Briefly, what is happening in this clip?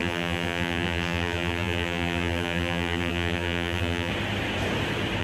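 Seydelmann K604 bowl cutter running empty with a steady mechanical whir.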